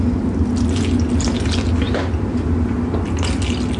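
Boiling water poured from a glass in splashing, trickling bursts onto dried stuffed peppers in a stainless steel pot. A steady low hum runs underneath.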